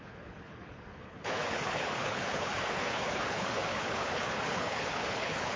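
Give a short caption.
Shallow, fast-flowing stream rushing over rocks in white-water rapids.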